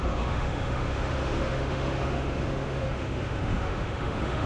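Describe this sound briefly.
Motorcycle engine running steadily on the move.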